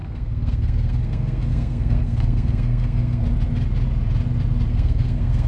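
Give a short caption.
ATC three-wheeler's engine running steadily at low speed.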